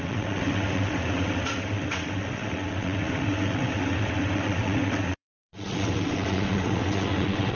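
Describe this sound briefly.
Steady rushing roar with a low hum under it, from a commercial gas range with a large pan of rice boiling hard on the burner.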